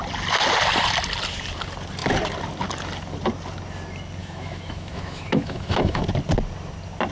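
A landing net with a caught zander in it is lifted out of the river, giving about a second of splashing water. Then come a sharp knock and, later, a quick run of knocks as the net is handled on the boat's deck.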